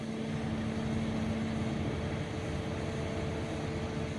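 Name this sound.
boat engine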